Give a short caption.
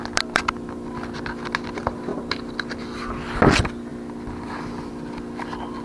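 Pages of a paper recipe booklet being turned and handled.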